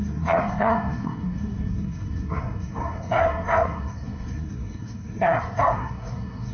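A dog barking in doubles: three pairs of quick barks, a couple of seconds apart.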